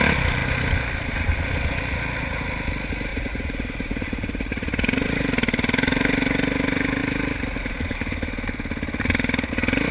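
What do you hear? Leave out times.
Dirt bike engine heard from the rider's helmet camera, revving up and easing off again and again through the gears, over a steady rush of wind noise.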